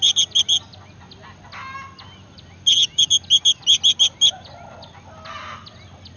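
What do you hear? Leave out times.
Orange-headed thrush singing: short phrases of swooping whistled notes.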